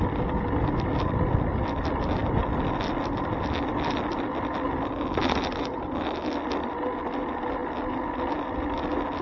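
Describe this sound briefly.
Steady wind and road noise from a bicycle in motion, picked up by a handlebar-mounted camera.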